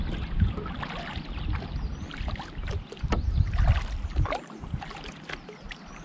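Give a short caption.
Canoe paddling: paddle strokes splashing and water dripping and trickling, over an intermittent low rumble.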